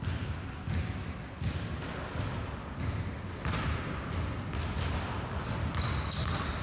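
Basketball bouncing on a hardwood gym floor in irregular dribbles, with sneakers squeaking briefly a few times near the end.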